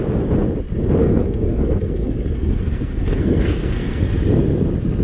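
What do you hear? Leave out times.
Motorcycle riding with its engine running, under heavy wind rumble on the microphone.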